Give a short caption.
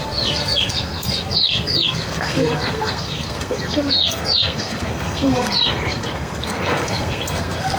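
A small caged songbird chirping over and over: short, high notes that each drop in pitch, coming in quick runs.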